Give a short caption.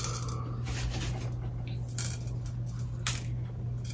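Light handling of small plant pots and decorative gravel: scattered soft clicks and rustles.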